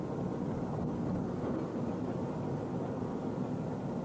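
Steady low rumble of road and engine noise heard inside a car's cabin while driving, with one brief thump about a second in.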